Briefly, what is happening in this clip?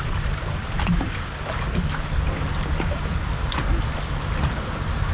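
Wind on the microphone and water slapping against the hull of a drifting fishing boat, a steady rumble and hiss. A few short knocks and clicks come through it at irregular moments.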